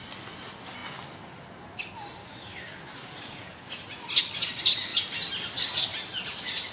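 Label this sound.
animal chirps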